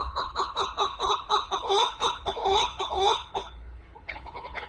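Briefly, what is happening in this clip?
Chukar partridge calling.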